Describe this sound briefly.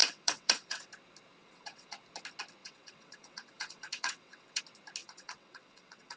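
A blade scraping the solder mask off a cracked graphics-card circuit board to expose the copper beneath.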